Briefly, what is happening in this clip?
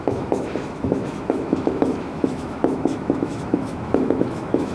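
Marker writing on a whiteboard: a quick, irregular run of short taps and strokes as words are written.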